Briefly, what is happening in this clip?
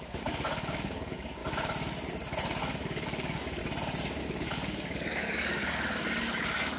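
Cold start of a Craftsman GT6000's single-cylinder diesel engine.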